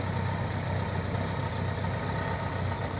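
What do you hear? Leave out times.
Willys MB's four-cylinder Go Devil flathead engine idling steadily.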